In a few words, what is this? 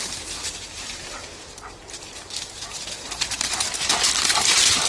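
dogs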